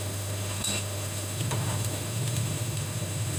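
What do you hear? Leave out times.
Oil sizzling lightly in a frying pan around biscuit-coated fritters, with a metal spoon scraping and clinking against the pan and a plate as they are lifted out.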